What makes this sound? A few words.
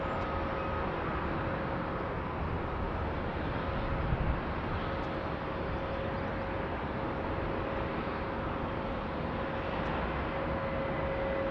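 jet engine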